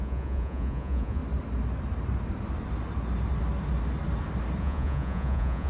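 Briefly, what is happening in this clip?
Passenger train rolling slowly through the station on a far track: a steady rumble of wheels on rail.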